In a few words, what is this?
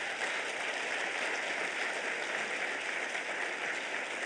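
audience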